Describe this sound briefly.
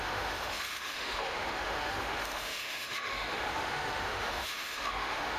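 Engine running steadily, driving a homemade car-part log splitter's spinning steel drum.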